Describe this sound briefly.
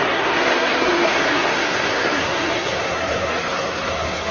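Heavy Hino diesel trucks' engines running steadily as loaded trucks drive past on a steep gravel hill road.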